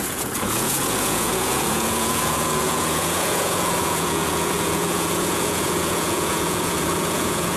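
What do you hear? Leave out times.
Kubota 6040 tractor's diesel engine running steadily under load while pulling a rotary tiller through wet paddy mud.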